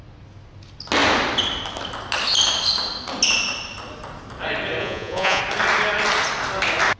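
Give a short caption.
Table tennis ball struck or bounced a few times, short high clear pings, between points of a match. Voices and a loud burst of crowd noise from the spectators come in between.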